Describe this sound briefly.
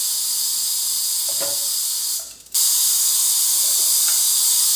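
Electric stand mixer's motor starting with a rising whine while the dough hook works flour and oil into dough.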